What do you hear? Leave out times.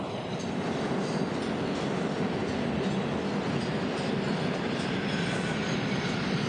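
New York City subway train running along an underground station platform, wheels clattering steadily over the rail joints.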